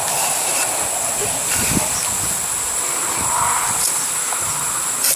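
Steady high-pitched insect chorus, with a couple of faint short clicks about four and five seconds in.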